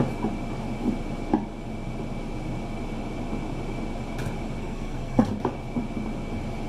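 Light metal handling knocks and clicks, about five scattered sharp ones with the loudest past the middle and near the end, as a screwdriver is worked in under a Kubota G4200 tractor's sheet-metal fuel tank, over a steady faint hum.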